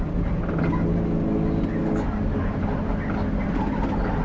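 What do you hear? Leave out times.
Mitsubishi diesel engine of a medium-size bus running steadily at cruising speed, heard inside the cabin with tyre and road noise.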